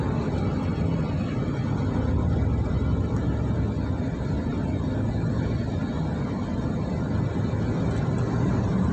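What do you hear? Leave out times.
Steady road and engine noise heard from inside a moving car's cabin: a continuous low rumble of tyres and engine while driving.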